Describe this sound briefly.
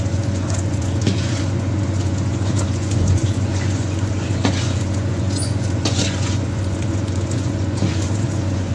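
Steel slotted spoon stirring a ghee-soaked roasted flour and almond mixture in a steel bowl: soft scraping and patting with a few light clinks against the bowl, over a steady low hum.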